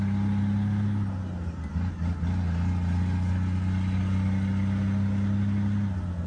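Scania 124 truck's straight-piped straight-six diesel running under way, heard from inside the cab. Its note holds steady, then dips and breaks up about a second in and again near the end as gears are shifted.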